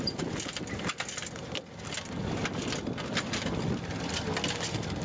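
Wind rushing over the microphone aboard a sailboat under way, with dense crackling and rustling and a low steady hum underneath from about two seconds in.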